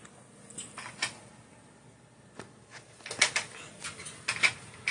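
Irregular light clicks and taps, a few about a second in and a quicker cluster near the end, over a quiet background.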